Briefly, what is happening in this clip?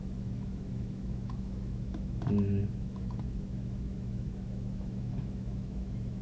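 Scattered computer keyboard and mouse clicks over a steady low hum.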